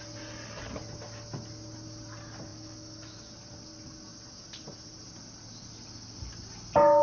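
Steady high chirring of insects, with a faint steady hum and a few soft clicks under it. Near the end a loud ringing tone starts suddenly.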